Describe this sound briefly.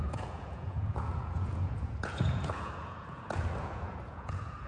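Pickleball paddles striking a hollow plastic ball in a rally, a string of sharp, irregularly spaced pops that echo in a large indoor hall.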